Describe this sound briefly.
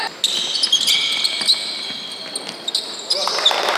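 Basketball game in a large gym: a ball bouncing on the court.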